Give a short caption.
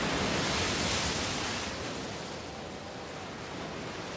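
Sea surf washing against a rocky shore.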